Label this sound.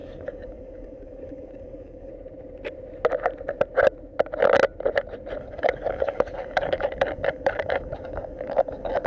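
camera handling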